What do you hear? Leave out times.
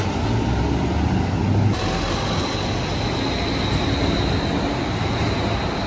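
Street traffic with a streetcar tram running past on its rails: a steady low rumble of wheels and cars.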